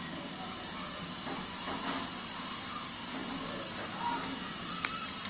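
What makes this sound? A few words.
boiling water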